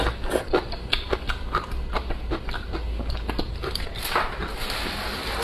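Close-miked eating sounds: slurping and chewing soft wide wheat noodles in spicy broth, with many quick wet mouth clicks and smacks. A longer breathy sound comes about four and a half seconds in.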